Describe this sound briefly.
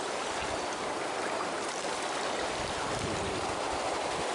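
Small waves washing steadily against an estuary shore.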